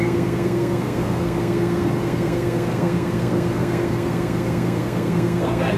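Steady electrical hum with a few held low tones from a TEMU2000 Puyuma Express electric tilting train standing at the platform with its onboard equipment running.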